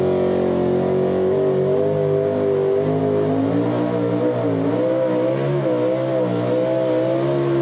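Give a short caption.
Ford pickup pulling truck at full throttle, dragging a weight-transfer sled.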